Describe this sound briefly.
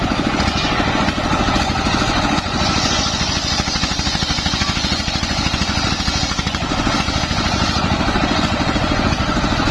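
Homemade table circular saw ripping waru (sea hibiscus) logs into rafters, its blade driven by a belted single-cylinder diesel engine running steadily. The blade's cutting hiss rises and falls in several stretches as the wood is fed through.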